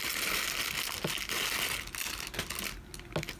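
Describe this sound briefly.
Grey plastic poly mailer bag crinkling and tearing as it is pulled open by hand.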